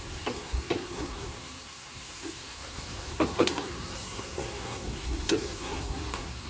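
Metal kebab skewers clinking against each other and against the grill's edge as they are handled and turned over charcoal: a dozen or so sharp, irregular clicks, a few with a short metallic ring, the loudest cluster a little past the middle, over a faint steady hiss.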